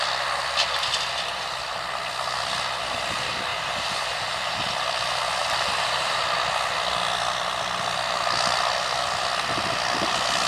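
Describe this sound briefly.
John Deere 5820 tractor's diesel engine running steadily under load as it pulls a Parmiter cultivator through the soil.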